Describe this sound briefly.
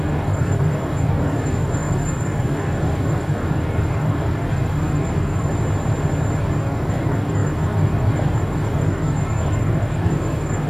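Heavy truck's engine idling, a steady low rumble heard from inside the cab.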